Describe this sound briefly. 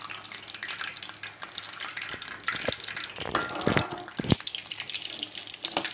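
Battered chicken drumstick deep-frying in hot oil in an aluminium kadai: a steady sizzle and crackle of bubbling oil.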